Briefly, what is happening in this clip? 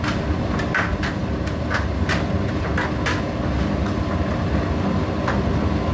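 Indesit IDC8T3 condenser tumble dryer running: a steady motor and drum hum, with irregular sharp clicks and knocks from the clothes tumbling in the turning drum.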